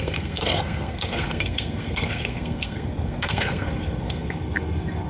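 Civet meat frying quietly in a wok, with scattered clicks of a metal spatula, and crickets chirping in the background. The sound cuts out for a moment near the end.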